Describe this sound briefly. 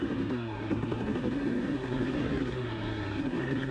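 Husqvarna TX300i two-stroke dirt bike engine under way, its revs rising and falling over and over as the throttle is opened and closed.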